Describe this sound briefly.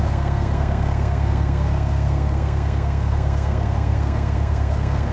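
Cessna 172's piston engine and propeller running at a steady, unchanging pitch, a loud drone heard from inside the cabin.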